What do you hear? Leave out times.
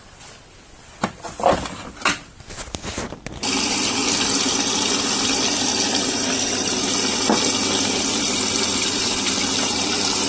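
A few sharp clicks and knocks.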